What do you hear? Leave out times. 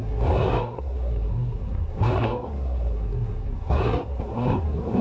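Two pickup engines revved in turn at a standstill. First the Ford F-150 PowerBoost's 3.5 L twin-turbo V6 idles.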